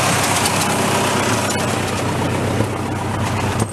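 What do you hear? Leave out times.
Massey Ferguson tractor's engine running steadily at a constant speed, loud and close to the microphone.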